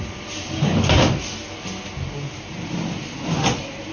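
Household knocks and thuds: a sharp knock at the very start, another about a second in, and a softer one near the end.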